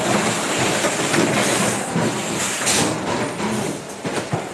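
Factory assembly-line din: stamped steel car door-check parts clinking and clattering as they are handled and pressed, over the steady noise of the line's machines, with occasional sharp metallic clanks.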